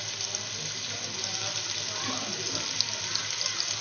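Sliced onions and garlic sizzling in hot oil in a pot: a steady hiss with many small crackles.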